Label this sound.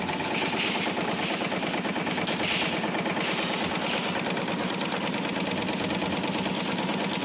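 bakery machinery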